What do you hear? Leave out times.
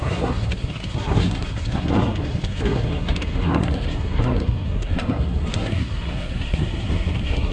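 Wind buffeting the camera microphone as a YT mountain bike runs fast down a dirt trail, with the tyres rumbling over the ground.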